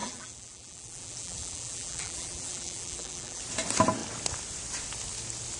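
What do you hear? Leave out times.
Catfish pieces deep-frying in hot oil in a cast iron Dutch oven, a steady sizzle.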